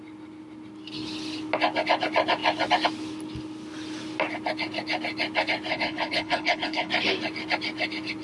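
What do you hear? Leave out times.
Wax crayon scribbling back and forth on paper, coloring in a drawing.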